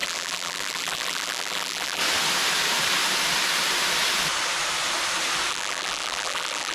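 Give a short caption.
Small waterfall spilling over sandstone ledges into a pool.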